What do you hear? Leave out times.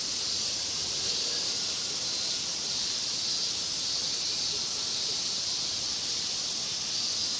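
A dense chorus of summer cicadas buzzing, a steady, loud high-pitched drone.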